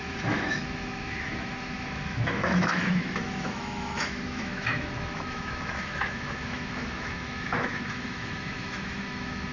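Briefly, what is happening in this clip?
QTJ4-18 hydraulic cement block machine running with a steady hum.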